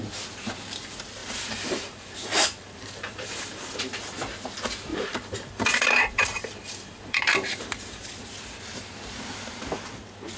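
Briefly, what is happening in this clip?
Sony FE 24mm F1.4 GM lens handled in gloved hands, with its rings turned: scattered small clicks and light knocks.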